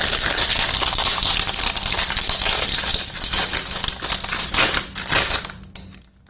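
Foil-lined snack pouch of cacao-dusted almonds being opened and crinkled in the hands: dense rustling for the first few seconds, then a few sharper crinkles, dying away near the end.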